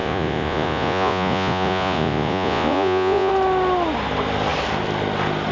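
Sailboat's engine running steadily as the boat motors through rough open sea, under a wash of wind and water noise. About halfway through, one long held note, rising into it and dropping away at the end, sounds over the engine.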